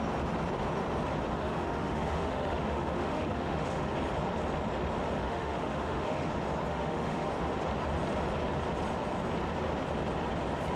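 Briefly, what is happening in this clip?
Steady, loud rumble and road noise of a moving vehicle, even throughout.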